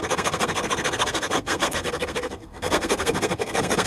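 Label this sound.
hand saw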